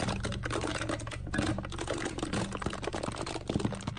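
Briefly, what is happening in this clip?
A car's tyres rolling over and crushing objects: four bouts of crackling and breaking.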